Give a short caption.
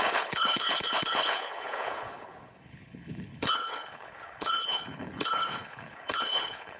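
.22 LR pistol fired over and over.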